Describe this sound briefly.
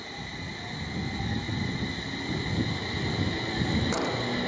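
JR East 701 series electric train accelerating past along the platform.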